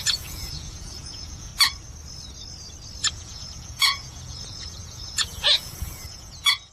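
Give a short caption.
Purple gallinule calls.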